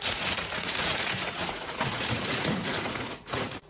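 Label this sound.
plastic bag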